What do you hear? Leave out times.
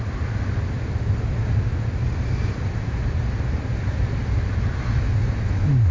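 Wind rushing over the camera microphone of a paraglider in flight: a low rumble that swells and eases with the airflow.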